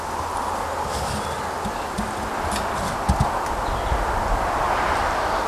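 Steady outdoor hiss of wind in the trees, growing slightly louder, with a few dull low knocks around the middle.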